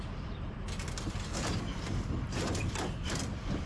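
Steady low rumble of a vehicle engine running, with a series of short clatters and knocks starting about a second in.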